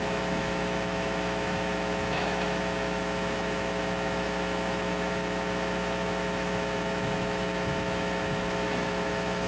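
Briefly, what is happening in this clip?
Low, steady electrical hum of a microphone and sound system in a quiet pause.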